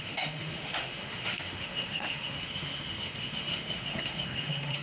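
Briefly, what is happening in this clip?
A metal stockpot of water heating on a burner, with scattered sharp clicks as plastic tongs knock against the pot while lowering squid in among corn cobs.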